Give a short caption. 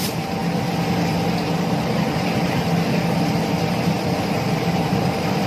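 Gravity-feed spray gun hissing as paint is sprayed onto motorcycle fairing panels, over the steady rush and hum of a water-curtain spray booth.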